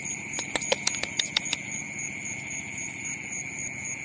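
Night insects in a flooded rice paddy keep up a steady high-pitched chorus of shrill, slightly pulsing tones. About half a second in comes a quick run of around ten sharp clicks lasting a little over a second.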